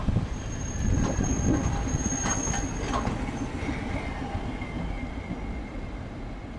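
Hankai Tramway streetcar 607 rolling slowly over street track, its wheels clacking over rail joints a few times and squealing thinly. The squeal shifts to a lower, steady tone about halfway through as the tram pulls away.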